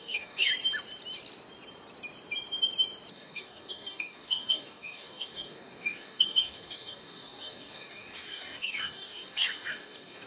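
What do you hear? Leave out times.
Wild birds calling: a high, rapidly pulsing chirping that keeps going.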